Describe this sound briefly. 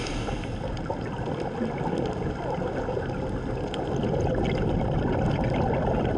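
Scuba diver breathing through a regulator underwater.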